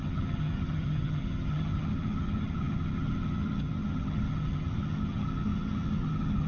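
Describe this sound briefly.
Buell motorcycle's engine running at a steady cruise, heard from the rider's seat.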